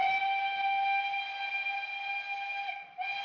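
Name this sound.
steam whistle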